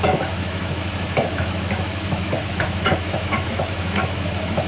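Chopped onion and garlic sautéing gently in oil in a stainless steel saucepan, a soft sizzle under irregular clicks and scrapes of a wooden spoon stirring against the pan.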